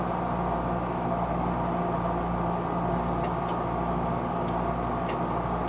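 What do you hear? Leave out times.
Steady mechanical hum of a running motor or fan, even and unchanging.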